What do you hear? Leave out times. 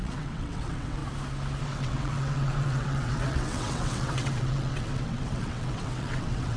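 City street traffic noise with a steady low hum throughout.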